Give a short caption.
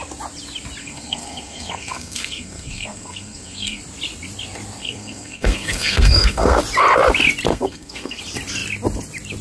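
Chickens clucking now and then, in short calls that come in a few clusters, over a steady high insect drone and scattered light clicks.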